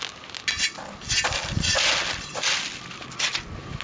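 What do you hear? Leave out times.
A wooden spatula stirs dry-roasting red rice in a wide aluminium pan, and the grains rattle and scrape against the metal in irregular strokes.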